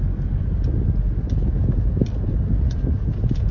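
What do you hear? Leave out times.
Steady low rumble of engine and road noise heard inside a Mitsubishi Pajero Sport's cabin while driving, with a few faint ticks.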